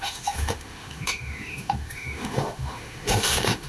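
A metal teaspoon working in cornflour over a plate of mashed potato: a couple of faint clicks, then near the end a short scraping burst as another spoonful is scooped.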